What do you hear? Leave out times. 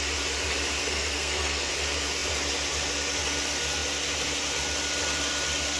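Dog Trotter dog treadmill running.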